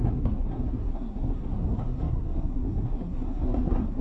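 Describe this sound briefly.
Narrow-gauge steam locomotive running, with steady rumble and rail clatter.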